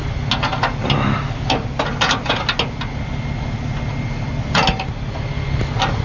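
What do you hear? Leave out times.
Sharp metal clinks and clanks in quick clusters as tie-down hooks on a car carrier trailer's deck are unhooked and moved aside, over the steady low hum of an idling truck engine.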